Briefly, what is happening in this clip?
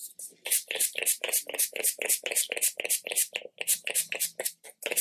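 A setting-spray bottle pumped quickly to mist the face. First comes a short burst of sprays.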